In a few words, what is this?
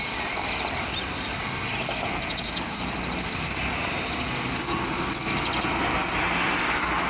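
bird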